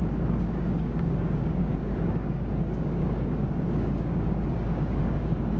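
Airbus A330-300 airliner cabin noise in flight: a steady, even drone of airflow and engines, heaviest in the low end.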